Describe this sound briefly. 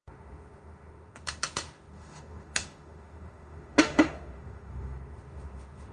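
Kitchenware knocking and clinking against a stainless steel mixing bowl while cocoa powder is sifted in through a metal mesh sieve.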